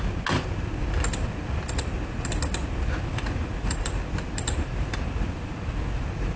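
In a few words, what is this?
computer keyboard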